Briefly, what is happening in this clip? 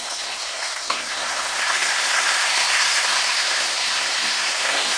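Food frying in hot oil in a cooking pan, a steady sizzle.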